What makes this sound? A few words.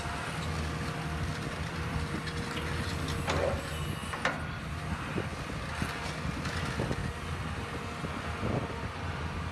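excavator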